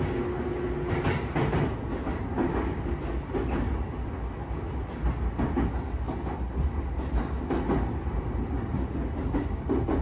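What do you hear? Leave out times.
Cabin of a JR East E233-0 series electric train running on jointed rail.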